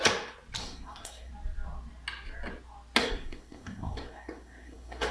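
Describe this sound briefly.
Irregular sharp clicks and knocks of a screwdriver and small parts against the plastic housing of a Cuisinart DCG-20N being taken apart, about half a dozen in all.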